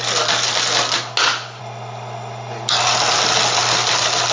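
A Teletype Model 19 page printer being typed on: its mechanism clatters with the keystrokes over the steady hum of its running synchronous motor. About three seconds in, a continuous mechanical rattle starts suddenly and keeps going.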